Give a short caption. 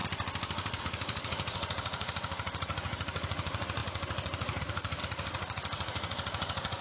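Boat engine running steadily under way, a loud, rapid, even chugging.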